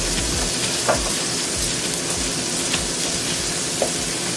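Steady sizzle of food frying in a pan on the stove, with a couple of faint clicks about a second in and near the end.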